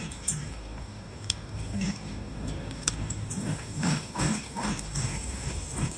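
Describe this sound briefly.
Small leashed dog moving about on a concrete walkway.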